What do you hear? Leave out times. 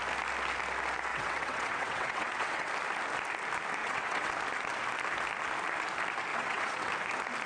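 Audience applauding: dense, steady clapping.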